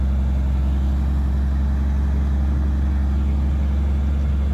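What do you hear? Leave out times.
Dump truck's diesel engine running at a steady speed.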